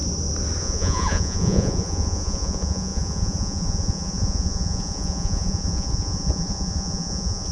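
Steady, high-pitched drone of an insect chorus, over a low background rumble, with a brief louder low sound about one and a half seconds in.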